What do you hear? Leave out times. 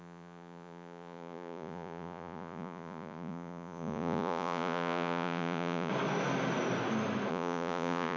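Fiat 500 Abarth's turbocharged 1.4-litre four-cylinder with a Magneti Marelli sport exhaust, accelerating toward the listener through the gears, its pitch climbing and dropping back at each shift.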